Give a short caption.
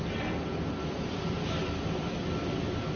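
Steady mechanical rumble of workshop machinery running, with a faint high whine held throughout.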